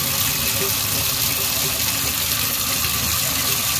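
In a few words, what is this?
bathtub faucet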